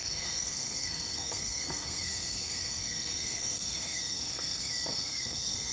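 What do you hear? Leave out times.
Night insect chorus of crickets.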